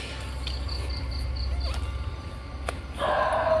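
An insect chirping: a quick run of about six high-pitched pulses, roughly five a second, lasting just over a second, over a steady low rumble.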